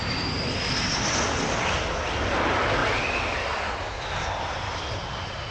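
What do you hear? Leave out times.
McDonnell Douglas F-15 Eagle jets on landing approach with gear down, their twin turbofans at approach power: loud rushing jet noise with a high whine that falls in pitch as each aircraft passes.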